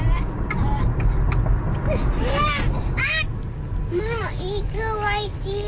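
Steady low road and engine rumble heard from inside a moving car, with a young child's high-pitched vocalising breaking in a few times, mostly in the second half.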